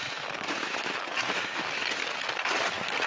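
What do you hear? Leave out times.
Skis sliding through snow: an uneven hiss with many short crunchy crackles as the skier glides and turns.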